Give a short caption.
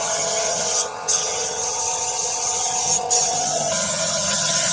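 Gravity-feed paint spray gun hissing steadily with compressed air as paint is sprayed onto a truck's body panels.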